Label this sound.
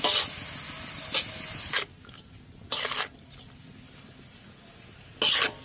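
frying food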